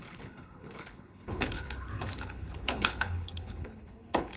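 Spanners and metal carrier parts clicking and knocking against the motorcycle's rear frame as the carrier is fitted: a string of short, irregular clicks and taps.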